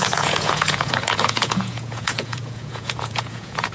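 Clear plastic pocket-letter sleeves crinkling and clicking as they are unfolded and handled: scattered small clicks, with one sharper click a little past the middle.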